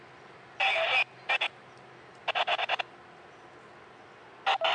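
Railroad scanner radio breaking squelch in short, abrupt bursts of static, one rapidly chopped, over a low steady hiss; near the end it opens into longer static.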